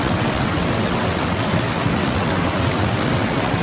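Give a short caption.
River water rushing over rocks in rapids: a steady, unbroken noise of white water.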